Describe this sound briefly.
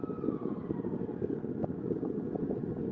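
Wall fan running at its lowest speed with a heavy desk-fan blade fitted; its airflow buffets the microphone as a steady rushing.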